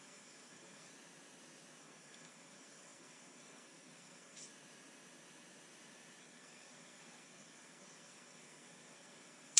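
Small plastic RC-crawler drop-axle parts handled by hand: a few faint ticks over steady room hiss, then one sharp click near the end.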